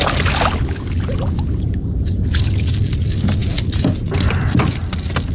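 Hooked sea trout splashing at the water's surface beside a kayak, fading within the first second. Later comes a run of three sharp knocks as the fish is lifted aboard and strikes the kayak.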